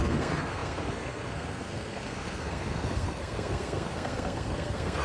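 Suzuki LT-Z400 quad's single-cylinder four-stroke engine running steadily under throttle as the rider holds a wheelie. Near the end, a high voice calls out briefly, rising then falling in pitch.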